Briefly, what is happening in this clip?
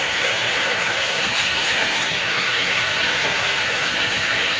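Vertical band sawmill running steadily, its blade cutting through a mahogany log.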